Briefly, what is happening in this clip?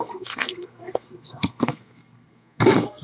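Hands opening and handling trading-card packaging: scattered rustles and taps of cardboard and wrapper.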